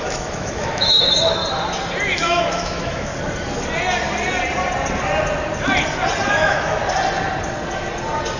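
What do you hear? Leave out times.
Echoing sports-hall ambience at a wrestling tournament: a steady babble of coaches and spectators calling out, cut by short, shrill referee whistle blasts from several mats, with a few sharp thumps on the mats.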